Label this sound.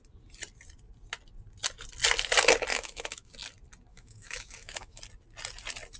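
foil wrapper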